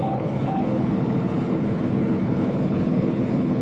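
Steady engine drone and running noise of a John Deere R4045 self-propelled sprayer travelling across the field at about 17 mph, heard from inside its cab.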